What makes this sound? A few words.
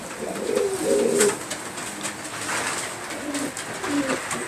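pigeon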